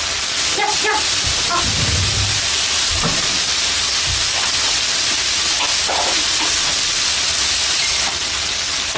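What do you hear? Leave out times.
Thin-sliced pork belly wrapped around shrimp sizzling on a grill plate, a steady hiss, with a few faint brief clicks.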